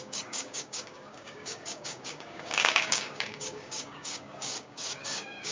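Aerosol can of matte black spray paint being shaken, its mixing ball rattling in a steady rhythm of about four strokes a second, with one louder burst about two and a half seconds in.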